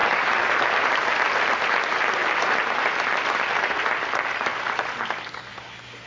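Audience applauding in a theatre, the clapping dying away about five and a half seconds in.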